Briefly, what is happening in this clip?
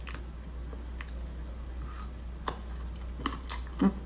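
A person chewing food with scattered soft mouth clicks and smacks, over a steady low hum.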